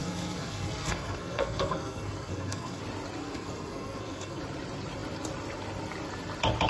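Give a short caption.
A pot of meat and tomato masala bubbling steadily on the stove as boiled purslane leaves slide in from a bowl, with a couple of light clinks.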